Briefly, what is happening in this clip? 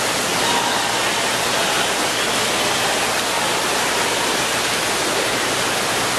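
A steady, even hiss like rushing air or water, with no rhythm and no change. It is the background noise of a large mall atrium while a crowd stands silent.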